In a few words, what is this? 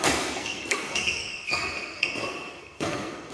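badminton rally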